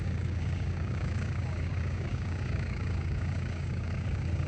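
An engine running steadily, a low, even rumble with no change in speed.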